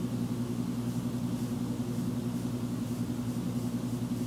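Steady low hum with an even hiss underneath, the background noise picked up by a computer's built-in microphone array.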